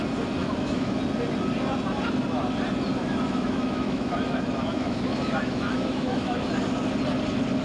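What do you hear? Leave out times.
Steam locomotive working away under steam, a steady rush of exhaust and running noise with no distinct beats.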